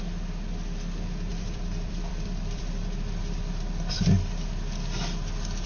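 Steady low hum with a faint hiss. Over it come a few faint, short crackles of shredded-paper bedding and one brief low bump about four seconds in.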